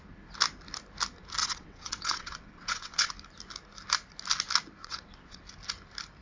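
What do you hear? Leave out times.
Quick flurries of clicking and clacking from the plastic layers of a 30th Anniversary Rubik's Cube being turned in a speedsolve; the cube is lightly lubed with silicone yet turns stiffly.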